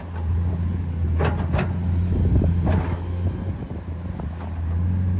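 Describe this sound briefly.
Komatsu PC210 hydraulic excavator's six-cylinder diesel engine running steadily under working load.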